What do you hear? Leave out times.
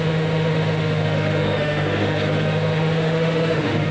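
Fishing boat's engine running steadily.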